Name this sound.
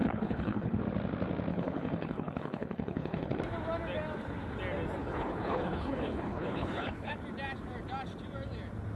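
gunfire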